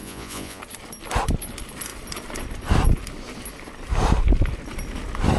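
A mountain-biker's heavy breathing, one loud breath about every second and a half, over tyre noise on dirt and light clicking rattle from the bike.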